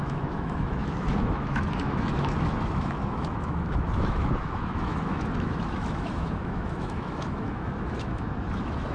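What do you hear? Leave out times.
Water splashing and gurgling against a kayak.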